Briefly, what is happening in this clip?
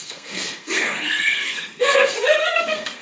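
A person's voice making a few high, sliding sounds without clear words, separated by quieter pauses.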